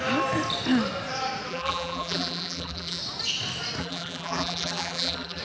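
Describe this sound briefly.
Basketball game on a hardwood court in a large gym: the ball bouncing, sneakers squeaking in short high chirps, and indistinct shouts from players and the sideline.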